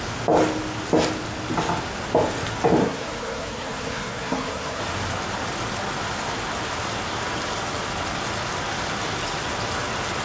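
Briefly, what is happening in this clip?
Mushrooms with capsicum and tomato cooking in a pan in their own released liquid: a steady sizzling hiss.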